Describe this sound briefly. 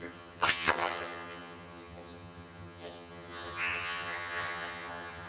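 Snooker balls knocking.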